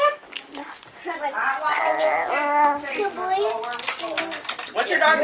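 Young children's voices talking and babbling indistinctly in a small room.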